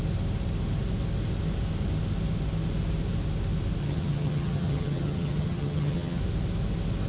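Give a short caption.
Helicopter in flight: steady, loud rotor and engine noise, a low rumble with a thin high whine above it.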